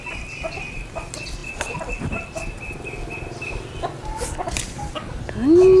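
Chickens clucking faintly, with a few light clicks and a steady high whine throughout. Near the end a short, loud call rises in pitch and then holds briefly before cutting off.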